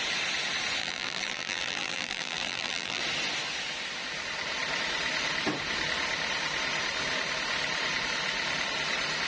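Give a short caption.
Homemade band sawmill running steadily with the blade turning free, not cutting.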